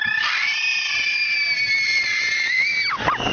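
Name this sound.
scream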